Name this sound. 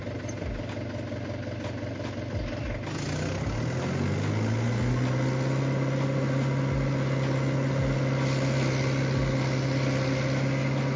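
tractor engine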